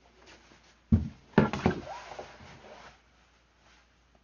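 Large plastic cutting mat set down flat on a table: two flat thuds about half a second apart, followed by a short rustle as it is slid into place.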